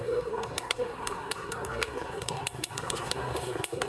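Wood fire crackling with frequent sharp pops, over a continuous voice-like sound underneath.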